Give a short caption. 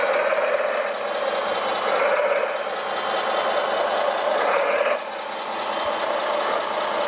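Radio-controlled construction models working: a steady motor whine with smaller whines rising and falling as the wheel loader and dump truck move.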